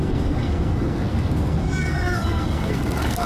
Pedestrian Mall Fountain, Iowa City
water, fountain, children, laughter